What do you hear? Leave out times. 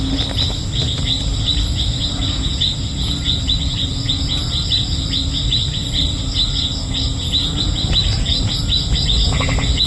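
A chorus of insects and frogs calling together. A rapid high insect trill runs on and on over a constant thin high whine, with a lower pulsing call beneath.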